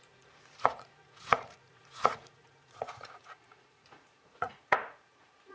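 Large knife slicing through roasted pork neck and knocking on a wooden cutting board: about six sharp cutting strokes at uneven intervals.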